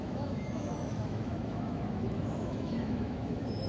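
Steady low rumble of a large hall's ambience, with indistinct murmur from a big standing crowd.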